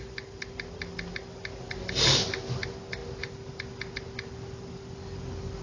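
Samsung Galaxy J7 Prime's on-screen keyboard clicking with each key tapped: a quick run of about twenty faint ticks over some four seconds as a Wi-Fi password is typed. A short breathy rush of noise about two seconds in is the loudest sound, over a steady faint hum.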